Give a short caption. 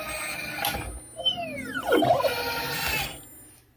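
Automatic optical lens blocking machine at work: its motors whir as the blocking arm moves.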